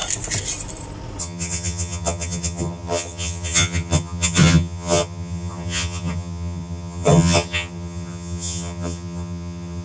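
Spoon clicking and scraping against a small glass verrine while crushed shortbread crumbs are spooned and pressed into it, with two louder knocks of glass and spoon about halfway through and a little later, then only faint ticks.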